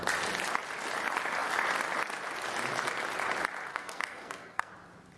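Audience applauding, starting at once, then dying away over the last second or two.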